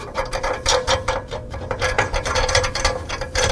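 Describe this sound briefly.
Small metal clinks and clicks of bolts, washers and nuts being fed through and threaded into a steel high-lift jack mount plate and tire carrier bracket.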